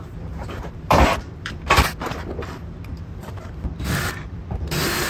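Handling noises: two sharp knocks, a little under a second in and again about half a second later, among lighter clicks, then two short stretches of rubbing and scraping.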